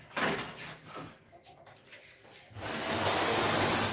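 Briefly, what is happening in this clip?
A long wooden board scraped across fresh cement plaster on a wall. There are a few short scrapes.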